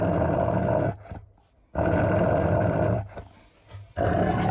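German Shepherd growling three times in low, rough growls of about a second each while guarding the bone she is chewing against a hand at her muzzle: food aggression.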